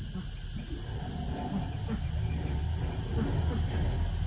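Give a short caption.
Steady, high-pitched chorus of insects trilling without pause.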